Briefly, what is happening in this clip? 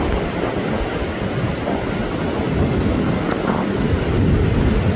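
Blizzard wind buffeting the microphone: a loud, low rumbling rush that swells and eases in gusts.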